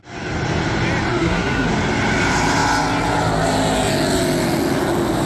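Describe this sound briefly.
Several race cars' engines running on a short oval track, their pitch rising and falling as cars come past.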